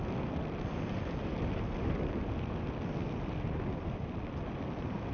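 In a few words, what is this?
wind noise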